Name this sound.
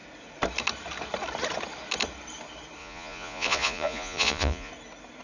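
lorry cab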